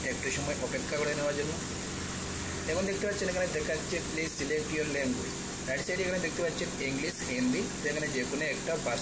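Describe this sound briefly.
Steady machine hum.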